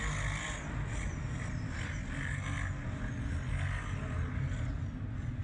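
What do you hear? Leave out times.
Quad bike (ATV) engines running and revving as the quads circle on sand inside a concrete cooling tower. A steady low engine rumble runs underneath, with repeated swells of louder, rougher engine noise as the throttle is opened.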